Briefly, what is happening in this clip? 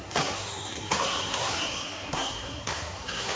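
Badminton rackets striking a shuttlecock during a doubles rally.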